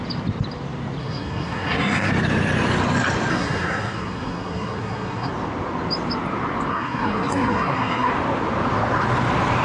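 Street traffic: a motor vehicle passing in the lane. The noise swells abruptly about one and a half seconds in, fades, then builds again toward the end as another vehicle approaches.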